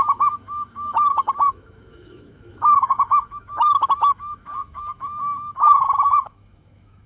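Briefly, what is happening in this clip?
Zebra dove (perkutut) cooing.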